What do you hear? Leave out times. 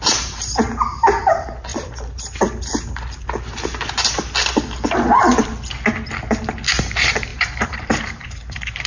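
Newborn XL American Bully puppy suckling at a milk bottle, with many quick wet clicks from its mouth.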